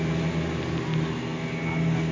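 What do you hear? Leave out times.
Motorboat engine running steadily at speed, an even hum over the rush of water against the moving boat.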